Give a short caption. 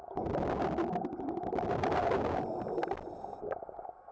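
Pool water heard through an underwater camera.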